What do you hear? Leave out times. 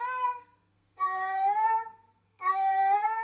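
A recorded cat meow played on a loop.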